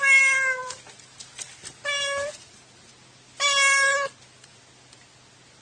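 Cat meowing three times, each call under a second long, the first the longest and dropping slightly at its end. These are a housecat's insistent calls at a closed door at night.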